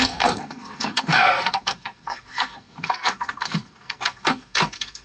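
Irregular clicks, taps and rustles of hands moving about and handling parts and wiring in a car interior, with a couple of short hissy rustles in the first two seconds.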